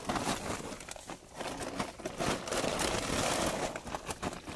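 Irregular splashing and rustling of live fish thrashing in a shallow pond drag net, with the crinkle of the nylon net and a woven plastic sack as the fish are scooped in; loudest in the middle.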